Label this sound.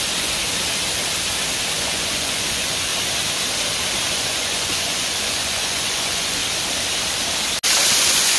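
waterfall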